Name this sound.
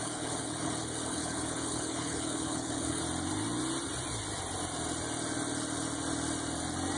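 car engine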